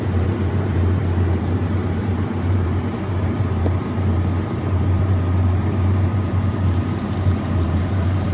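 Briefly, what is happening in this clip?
A steady low machine hum over a noisy rumble, unchanging throughout.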